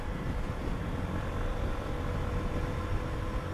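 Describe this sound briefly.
Honda CB125F's single-cylinder 125 cc engine running steadily at cruising speed, mixed with wind and road noise.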